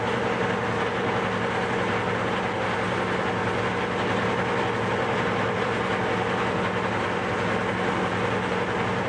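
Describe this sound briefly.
Class 55 Deltic diesel locomotive 55007 Pinza, its two Napier Deltic 18-cylinder two-stroke opposed-piston engines idling with a steady hum.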